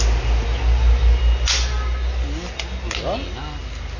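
A low engine rumble that fades away about two and a half seconds in, with a few sharp clicks as a cordless drill's plastic switch and collar are worked by hand.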